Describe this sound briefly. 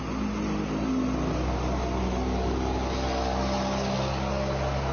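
Small handheld hair dryer running steadily, blowing warm air onto a wet cat's fur.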